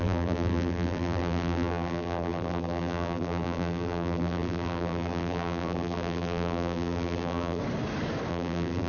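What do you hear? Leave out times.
Double-stack intermodal freight train's well cars rolling past at track speed: a steady, loud rumble and clatter of steel wheels on the rails.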